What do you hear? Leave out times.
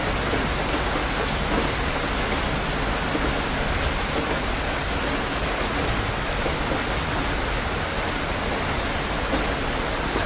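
Steady rain.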